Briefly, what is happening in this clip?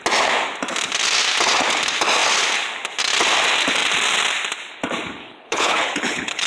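Consumer fireworks cakes firing: a dense, rapid run of launch thumps and crackling, popping bursts.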